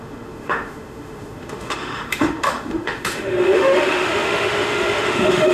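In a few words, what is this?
stand mixer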